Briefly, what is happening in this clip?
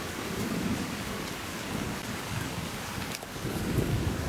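Thunder rumbling in low swells over a steady hiss of rain.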